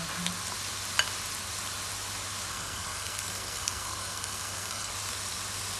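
Carrot halwa sizzling gently in its oil in a metal pan: a steady soft frying hiss with a low hum under it, and one sharp click about a second in as cashews are added.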